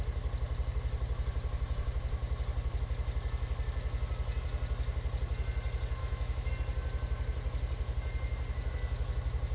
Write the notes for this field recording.
Idling semi truck in the parking lot of Double Play Pizza with holiday bells ringing. Recorded with a Tascam DR-40 Linear PCM Recorder.